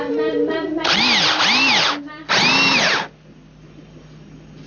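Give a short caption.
Power drill working the plastic cutting-board mounting block, run in about eight separate trigger pulls: each time the motor whines up to speed and winds back down.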